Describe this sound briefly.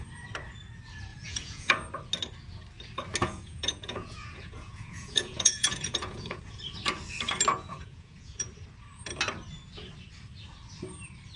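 Steel open-end wrench clinking and knocking on a bolt of a Yanmar reaper's cutter-blade drive arm as the bolt is tightened by hand, in irregular sharp clicks.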